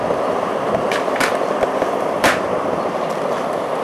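Skateboard wheels rolling steadily over concrete, with a few sharp clacks along the way.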